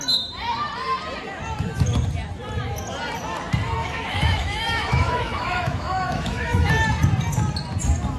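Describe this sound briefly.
Basketball being dribbled on a hardwood gym floor during play, repeated low thuds, under spectators' voices and shouts that echo through the gym.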